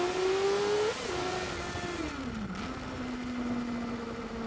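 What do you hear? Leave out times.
Yamaha YZF-R6 (RJ11) 600 cc inline-four with an SC-Project exhaust, heard from the saddle while riding. The engine note falls and dips several times early on as the bike slows and changes down.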